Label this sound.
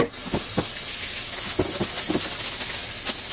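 frying pan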